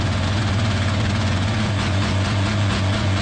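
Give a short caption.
Car engine with a cut exhaust, held wide open while running on vegetable oil instead of engine oil, runs loud and steady.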